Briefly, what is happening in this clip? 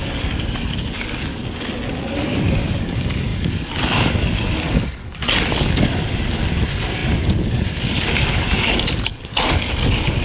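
Wind buffeting an action camera's microphone over tyre rumble on a dirt trail as a mountain bike rides fast.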